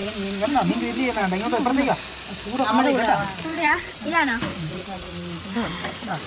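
Marinated fish fillets and sausages sizzling over a charcoal barbecue grill, a steady hiss, with people's voices talking over it.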